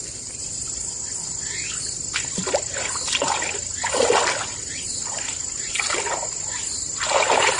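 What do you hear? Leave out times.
Irregular splashing and knocking.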